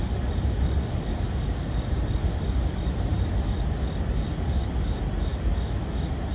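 Crickets chirping in a steady, evenly pulsing rhythm over a low, constant rumble.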